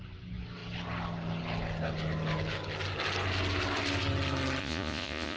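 P-51 Mustang's V-12 engine running in flight with a propeller drone, growing louder toward the end as its note slowly falls in pitch.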